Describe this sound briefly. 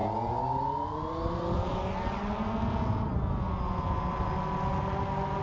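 DJI Phantom FC40 quadcopter's motors and propellers starting up with a steady whine.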